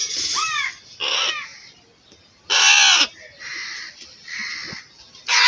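A crow cawing again and again while held in the hand: about six loud caws with short gaps between them.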